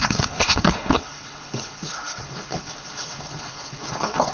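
Handling noise as the camera is picked up and set down: a burst of knocks and rubbing in the first second, then only faint scattered rustles.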